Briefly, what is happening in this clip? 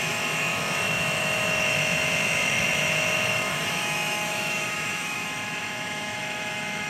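AEG Lavatherm tumble dryer's drive motor running free with its belt off, spinning its fan impeller with a steady whine. It runs properly now that a faulty motor-direction relay on the control board has been replaced.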